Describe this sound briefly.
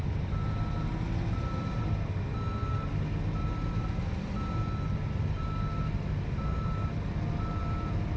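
Forklift engine running steadily, with a cluster of sharp metallic clanks as its forks work at a heavy steel roll on a wooden truck deck.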